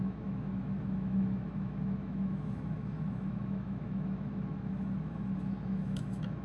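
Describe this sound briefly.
Steady low mechanical hum of a small motor running.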